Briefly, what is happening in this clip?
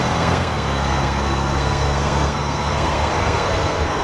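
Boeing 787-9 Dreamliner's turbofan engines running at taxi power as the jet taxis.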